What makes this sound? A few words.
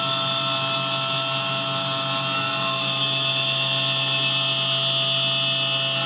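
CNC mill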